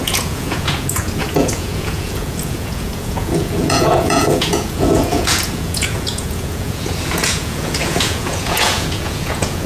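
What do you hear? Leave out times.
Knife and fork clicking and scraping on a plate while a sausage is cut, with scattered single clinks and chewing between.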